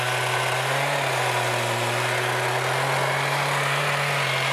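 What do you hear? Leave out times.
Geo Ripper power shovel's motor running steadily as it digs a trench, its pitch sagging briefly a few times as it takes load.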